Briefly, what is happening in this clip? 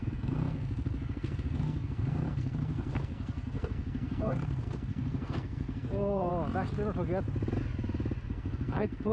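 Dirt bike engine running steadily while riding a rough dirt trail, heard from on the bike itself.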